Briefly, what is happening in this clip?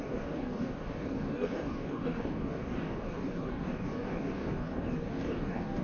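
Tokyo Metro Tozai Line subway train with permanent-magnet synchronous motors running through the tunnel, heard from inside the car.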